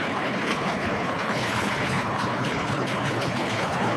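Interior running noise of a Tatra T3 tram: a steady rumble of the car and its running gear, with light clicks through most of it.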